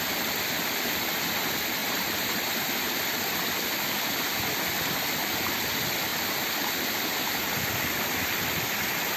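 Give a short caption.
Basin fountain running: a row of water jets shooting across the basin and splashing into foam, making a steady, unbroken rush of water.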